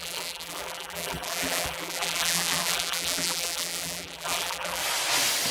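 Charcoal rubbing and scraping across large sheets of paper in long hand strokes, with a short break about four and a half seconds in.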